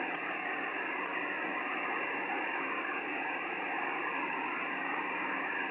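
Icom HF transceiver's receiver audio on 20 metres in upper sideband: steady hiss with garbled, overlapping voice signals, narrow and telephone-like in tone.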